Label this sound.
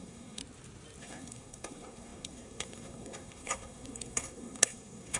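aluminium foil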